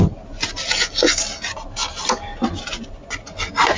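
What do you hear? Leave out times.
Kraft cardboard pieces being handled and slid over a cutting mat: scattered light taps, rustles and rubbing.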